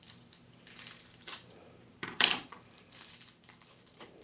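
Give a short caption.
Small plastic toy pieces and their wrapping handled and opened by hand on a tabletop: scattered light clicks, taps and rustles.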